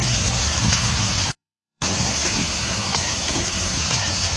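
Steady outdoor background noise with a low rumble and a few faint ticks, broken by about half a second of dead silence one and a half seconds in, where the video cuts.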